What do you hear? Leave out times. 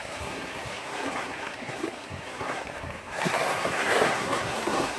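Sea waves washing against the shore.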